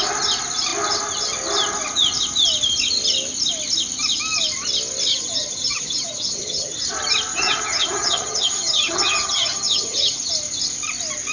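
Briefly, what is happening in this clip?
Outdoor wildlife chorus.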